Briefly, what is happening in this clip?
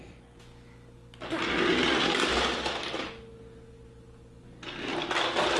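Octonauts Gup-K remote-control toy vehicle's electric motor whirring as it drives across a hardwood floor. It runs in two spells.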